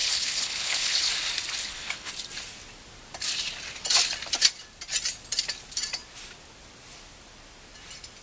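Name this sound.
concrete pouring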